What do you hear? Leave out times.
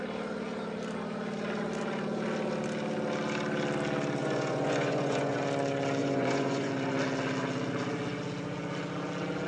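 Propeller airplane flying past.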